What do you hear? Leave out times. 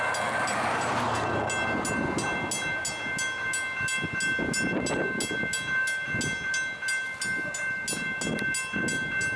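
A diesel locomotive's horn sounds three long blasts as the train approaches. Rushing wind and train noise follow.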